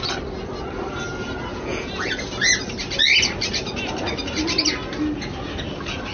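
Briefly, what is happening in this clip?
Small caged parrots chirping.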